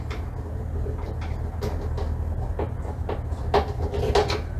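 Plastic clicks and knocks from a small weatherproof breaker enclosure being handled, its hinged cover and parts fitted by hand, a few scattered strokes with the two loudest near the end. A steady low hum runs underneath.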